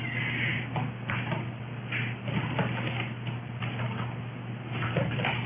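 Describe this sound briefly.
Computer keyboard typing: soft, irregular key clicks over a steady low hum.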